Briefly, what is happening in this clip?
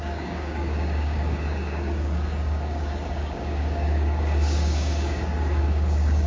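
Long Island Rail Road train running through the station: a heavy low rumble that grows louder.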